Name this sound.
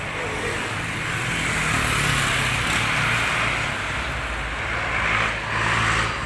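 car engine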